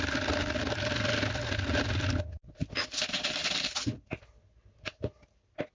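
A wire whisk beats eggs in a plastic container, a rapid, steady scratchy ticking, until it cuts off about two seconds in. Then a pepper grinder is twisted over a container of flour for about a second and a half, a burst of crunchy clicks, followed by a few faint taps.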